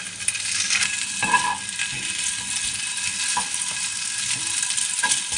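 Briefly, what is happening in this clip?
Eggs being beaten in a glass bowl.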